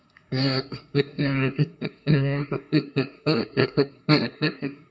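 A man's voice singing or vocalising in short, clipped syllables in a quick even rhythm, about three a second, starting about half a second in.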